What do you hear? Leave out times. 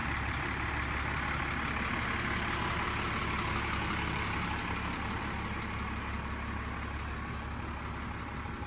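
New Flyer D60LF articulated diesel bus's engine running steadily at close range.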